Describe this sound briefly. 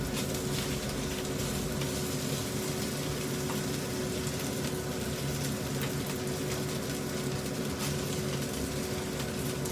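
Rice and garlic sizzling in a hot non-stick wok as a spatula stirs and scrapes through it, with occasional light clicks of the spatula against the pan.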